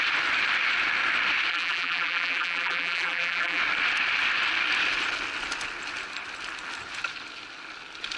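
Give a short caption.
Steady rushing noise of an electric bike being ridden along a forest track: tyres rolling and wind rush.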